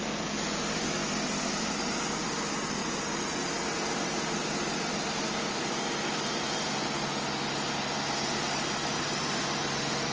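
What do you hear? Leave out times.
Diesel engine of a Hamm tandem road roller running steadily at an unchanging pitch, a continuous engine hum.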